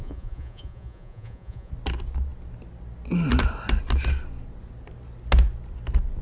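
Hard plastic clicks, scrapes and knocks as a Microsoft Surface Book tablet in a rugged UAG case is forced down onto its keyboard base dock. There is a cluster of scraping and clicking a little past halfway and one sharp knock, the loudest sound, about five seconds in.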